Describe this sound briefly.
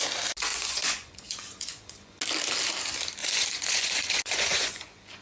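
Plastic packaging crinkling and tearing as a box is unboxed and a plastic-wrapped item is pulled from its foam insert. It comes in irregular spells with short silent pauses between them.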